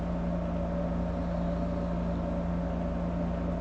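A steady low hum with a fainter held tone above it, unchanging and without any distinct events.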